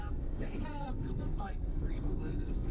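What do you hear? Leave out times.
Steady road and engine noise inside a moving car's cabin, a constant low drone, with indistinct voices over it.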